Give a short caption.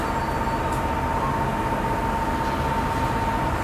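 Stockholm Metro C15 car standing with its doors open.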